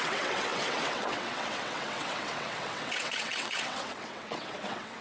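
Outdoor background noise, a steady hiss that is a little louder in the first second, with a brief cluster of sharp clicks a little after three seconds in.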